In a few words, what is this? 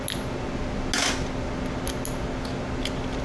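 metal parts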